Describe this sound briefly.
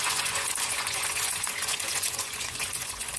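Hot cooking oil sizzling as spoonfuls of tofu and dried-shrimp batter are dropped in to fry.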